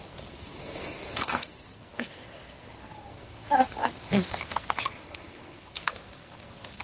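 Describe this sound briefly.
A dog digging in soil and gravel with its front paws: irregular scratching and scraping, with dirt and small stones scattering.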